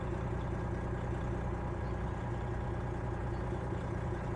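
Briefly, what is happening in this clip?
Detroit Diesel 12.7-litre engine of a Freightliner Classic XL semi truck idling steadily.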